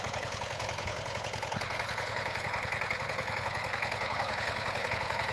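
Two-wheel walking tractor's single-cylinder diesel engine running steadily under load while pulling a plough through soil, a fast, even chugging.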